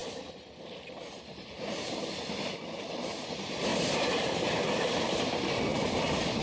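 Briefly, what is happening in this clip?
A JR Freight container train's flatcars rolling past close by, steel wheels clattering over the rail joints in a repeating clickety-clack over a steady rumble.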